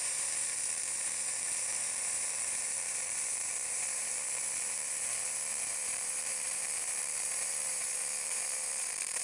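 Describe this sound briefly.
MIG welding arc on aluminium from a Cebora Tri Star 1635/M under pure argon shielding gas.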